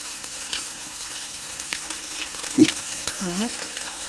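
Meat sizzling steadily on a hot grill pan over a tabletop gas stove. Metal tongs click lightly now and then as pieces are picked off the grill.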